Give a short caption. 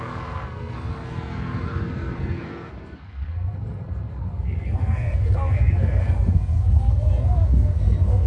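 Drag cars' engines revving and accelerating hard, loud, with the engine pitch climbing and dropping several times.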